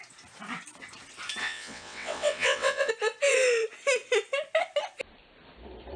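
A dog chasing its tail, letting out a quick string of high-pitched yips and growly whines for about three seconds, with one longer whine that falls in pitch in the middle; the sound stops abruptly near the end.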